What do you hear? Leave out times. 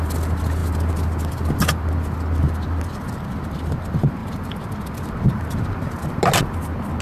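Hands handling crochet work and stuffing fiberfill into it, giving faint rustling and scattered small clicks and taps.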